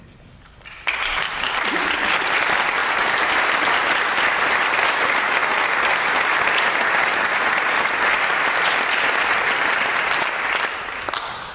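Audience applauding in a hall, starting suddenly about a second in and dying away near the end.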